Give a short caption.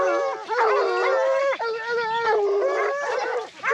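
A pack of Porcelaine hounds baying, several voices overlapping almost without a break, as they give tongue on a wild boar trail.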